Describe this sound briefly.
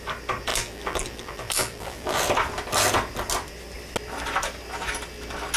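Vice grips clinking and scraping on the dryer drum roller's nut as it is loosened: scattered metal clicks and short scrapes.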